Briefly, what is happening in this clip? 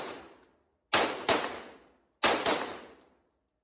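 Subcompact semi-automatic pistol fired shot after shot at an indoor range.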